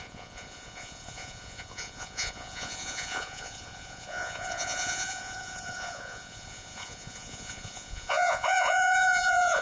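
Baby goat bleating: a fainter drawn-out bleat about four seconds in, then near the end two short bleats and one long, loud bleat.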